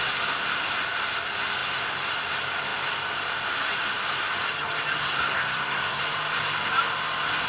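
Motorboat running at speed: a steady engine drone under the rush of water and spray. The sound cuts out for a split second near the end.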